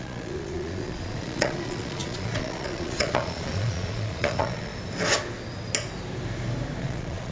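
Sharp metal clicks and taps, about seven spread through the middle, the loudest about five seconds in, as small rusty sewing scissors and a knife are handled and set down on a hardboard work surface, over a steady low background hum.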